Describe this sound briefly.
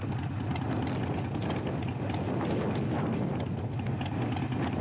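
Harley-Davidson Sportster 883 Iron's air-cooled V-twin engine running at a steady cruise while riding, with wind buffeting the microphone.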